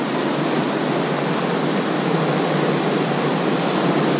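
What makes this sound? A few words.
ocean waves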